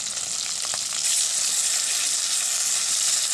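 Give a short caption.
Silver carp pieces frying in hot mustard oil in a kadai.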